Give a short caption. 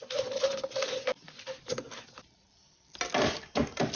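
Fried sweet potato slices dropped into a frying pan of hot oil and melted sugar.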